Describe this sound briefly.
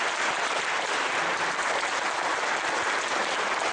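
Church congregation applauding: dense, steady clapping.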